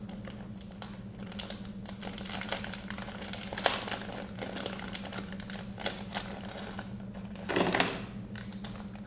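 Thin clear plastic packaging crinkling and crackling as fingers handle and open it, with a louder rustle about seven and a half seconds in.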